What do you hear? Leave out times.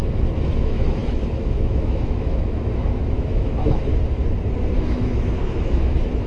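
Inside the cab of a DAF XF95 truck under way on the highway.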